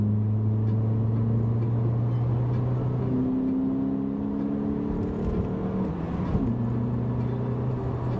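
Honda Civic FA1's 1.8-litre four-cylinder engine and road noise heard from inside the cabin as the car accelerates, the engine note changing pitch about three and a half seconds in and again about six and a half seconds in.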